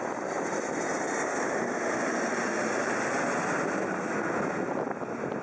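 Twin-engine jet airliner on landing approach, gear down, passing low overhead: a steady jet engine rush that swells to its loudest about two and a half seconds in as it goes over, then starts to fade.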